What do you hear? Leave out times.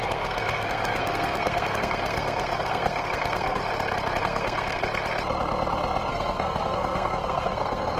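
Small air-cooled single-cylinder engine of a 1901 Indian Camelback replica motorcycle running steadily as the bike rides, heard close up from a camera on the bike.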